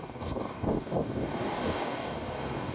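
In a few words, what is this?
dirt bike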